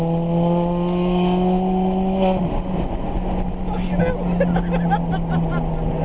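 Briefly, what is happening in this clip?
Ford Fiesta ST engine fitted with a Revo RT330 hybrid turbo, heard from inside the cabin, pulling hard under acceleration.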